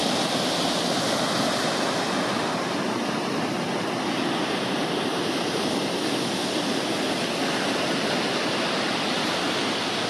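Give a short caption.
Ocean surf: waves breaking and whitewash washing up the beach, a steady rushing noise that swells and eases slightly as the sets come in.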